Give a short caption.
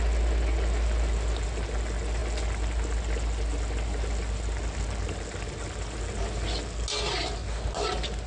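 Blended chili spice paste sizzling as it fries in a wok, with a metal spatula scraping and stirring through it. There are two spells of quick stirring strokes.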